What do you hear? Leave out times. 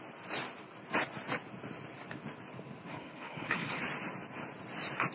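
Shoe tissue paper crinkling and rustling in irregular crackles as it is handled and stuffed into a suede boot.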